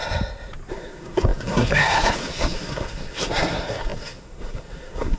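A person breathing hard in repeated surges, with scattered thumps and scuffs, while exerting on a steep portage trail.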